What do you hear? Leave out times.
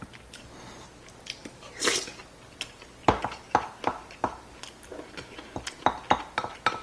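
A spoon clinks and scrapes against a ceramic bowl in a run of sharp taps while rice and omelette are scooped up, with chewing between the scoops.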